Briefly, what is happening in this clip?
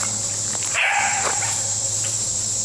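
A pack of beagles baying in repeated bursts as they chase a rabbit by sight, with several cries close together early on and more scattered ones later. A steady high chirring of insects runs underneath.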